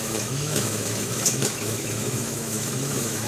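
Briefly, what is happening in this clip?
Handheld power trimmer motor running while cutting weeds, its hum stepping up in pitch as it is revved and dropping back.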